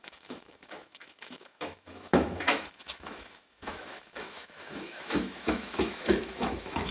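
Irregular knocks and rustles of a phone being handled and carried about, with a quicker run of soft thuds in the second half.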